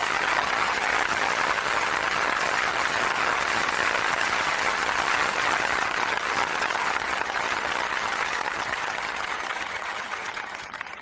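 Theatre audience applauding steadily after a comic monologue's punchline; the applause fades out over the last few seconds.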